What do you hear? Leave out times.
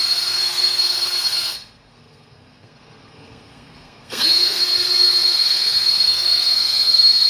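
Ryobi cordless drill/driver backing out screws.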